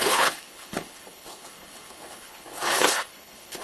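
Scissor blade drawn along the packing tape on a cardboard box, slitting it open: a scratchy scrape at the start and another about three seconds in, with light taps on the box between.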